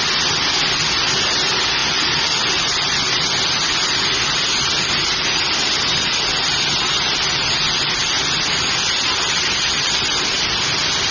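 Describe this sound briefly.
Many circular looms weaving plastic mesh tubing, running together as one loud, steady, dense machine noise with no let-up.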